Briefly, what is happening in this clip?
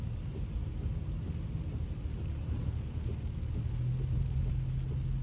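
Car driving on wet pavement, heard from inside the cabin: a steady engine and road hum whose pitch shifts several times as the speed changes, over a faint hiss of tyres on the wet road.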